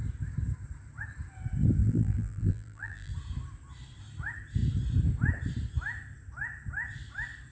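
An animal calling in a run of short, falling notes that come faster and closer together in the second half. Two bursts of low rumble, around a third of the way in and again just past the middle, are the loudest sounds.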